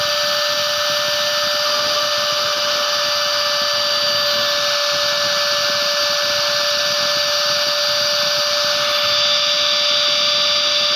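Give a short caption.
CNC router spindle running steadily as its fine engraving bit cuts a logo into a thin metal sheet: a steady high whine over a hiss of cutting.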